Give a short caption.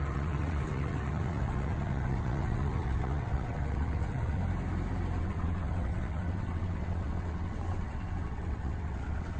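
Diesel engine of a small Komatsu D20P crawler bulldozer running steadily.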